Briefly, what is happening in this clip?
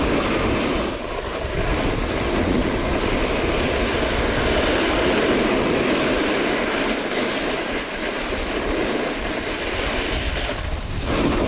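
A snowboard sliding over hard-packed groomed snow at speed: a loud, steady scraping rush mixed with wind on the camera microphone. It eases off briefly a few times.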